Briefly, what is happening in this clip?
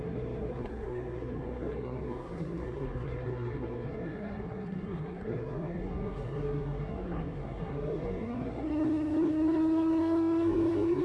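Detroit Diesel Series 50G natural-gas engine of a NABI 40-LFW bus pulling through the gears with its Allison B400R automatic transmission.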